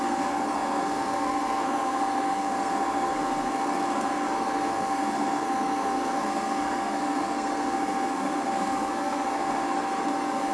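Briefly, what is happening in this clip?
8mm film projector running: a steady mechanical whirr with several fixed tones from its motor and shutter mechanism.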